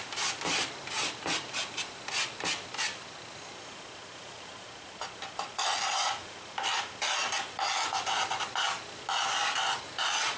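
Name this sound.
chalk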